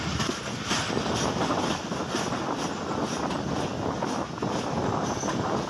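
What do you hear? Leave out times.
Passenger train running on the rails, heard from an open coach doorway: a steady rumble and rush of noise with the wheels clacking irregularly over the track.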